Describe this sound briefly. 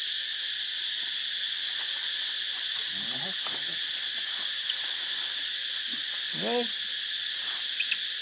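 Steady, unbroken high-pitched insect chorus, the drone of crickets or cicadas in the forest.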